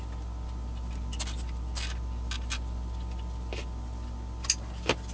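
Scattered faint clicks and ticks of a nylon zip tie and wires being handled, with two sharper clicks near the end, over a steady low hum.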